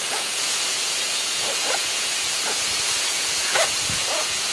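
Steady outdoor hiss, like wind, with faint short animal calls now and then, five or six over a few seconds, and a soft low thump about four seconds in.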